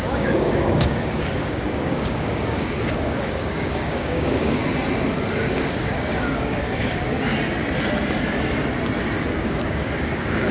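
Outdoor exhibition-ground ambience: a steady low rumble with indistinct background voices.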